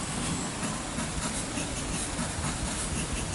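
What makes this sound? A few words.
fountain pen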